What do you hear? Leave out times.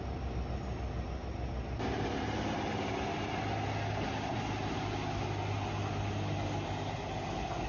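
Diesel railcar at a station platform, its engine running with a steady low rumble.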